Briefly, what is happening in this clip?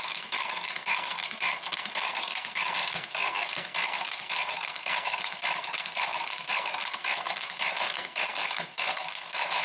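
Hamann Manus F mechanical calculator cranked continuously through an automatic division.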